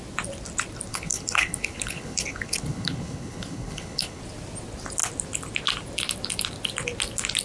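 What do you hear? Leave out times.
A cat chewing raw meat off a skewer, with irregular wet smacks and crunchy bites, many times over.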